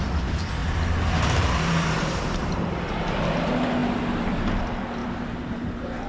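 A goods truck driving past close by: its engine rumble and tyre noise swell to a peak about one and a half seconds in and then fade. A steady low engine hum carries on through the second half.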